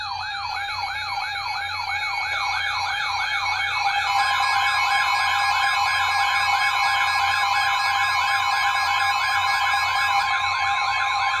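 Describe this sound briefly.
Several weather radios sounding their alert alarms together for a Special Marine Warning.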